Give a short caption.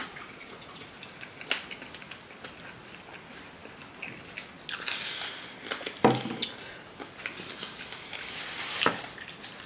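Chewing and biting on chicken feet and fries close to the microphone, with irregular small clicks and crunches.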